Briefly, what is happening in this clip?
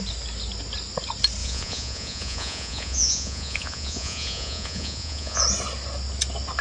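Farmyard ambience: a steady high insect drone.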